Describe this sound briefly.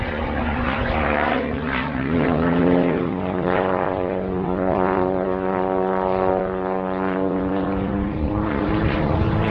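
Pitts Special aerobatic biplane's piston engine and propeller droning as it flies aerobatics. The note slides down in pitch.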